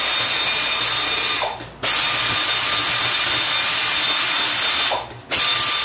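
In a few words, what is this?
power ratchet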